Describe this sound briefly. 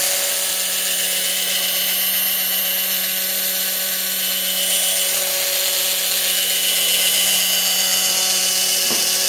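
Small geared electric motor running steadily with a whirring whine, turning the crank linkage that drives a pair of model oars.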